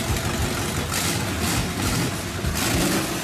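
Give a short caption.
A demolition derby car's engine running through short open upright exhaust stacks, revving up in several surges between stretches of rough running.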